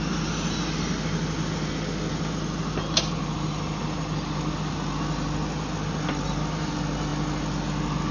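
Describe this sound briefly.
JCB 3DX backhoe loader's diesel engine running steadily while the backhoe digs and loads soil, with a few brief sharp knocks scattered through.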